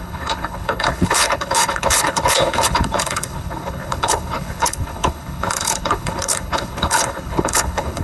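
Hand ratchet wrench with an extension turning a 10 mm bolt: bursts of rapid clicking, with one sharper clack about two seconds in.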